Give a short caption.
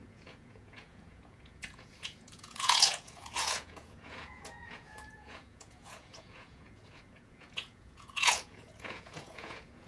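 Close-up eating sounds: a person biting into and chewing crispy breaded fried chicken.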